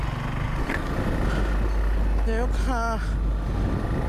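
Suzuki Gixxer SF single-cylinder motorcycle running while it is ridden in traffic, picking up speed. A steady low wind rumble on the microphone runs under it.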